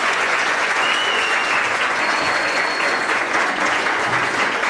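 Audience applauding: a dense, steady round of clapping from many hands.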